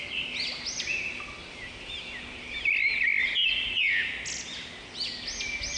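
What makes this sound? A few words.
bird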